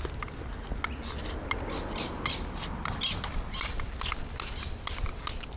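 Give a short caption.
Plastic clicks and rattles from handling a hose spray gun and twisting its small bottle into place.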